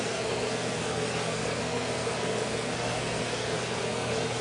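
Steady machine hum: a low droning tone with a higher hum above it and a faint hiss, not changing at all.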